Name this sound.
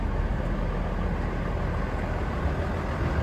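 diesel railcar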